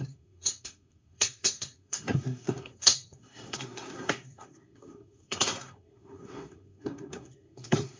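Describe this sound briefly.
Markers drawing on a canvas.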